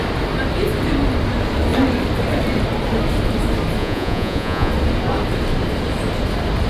Central Station, Munich 德國 - In the station lobby
In the station lobby